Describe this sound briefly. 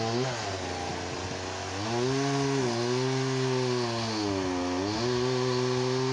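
Two-stroke chainsaw engine running steadily at part throttle.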